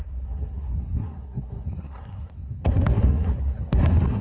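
Fireworks shells bursting in loud booms, a close pair about three seconds in and another a second later, with a low rumble carrying on between the reports.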